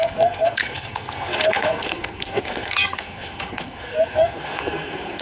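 Eggshells being cracked open by hand, one after another, in sharp irregular cracks. Short bird chirps come in twos and threes in the background.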